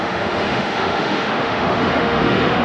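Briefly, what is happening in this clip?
Boeing 777-300's twin GE90 turbofan engines at climb power as the airliner passes overhead just after takeoff.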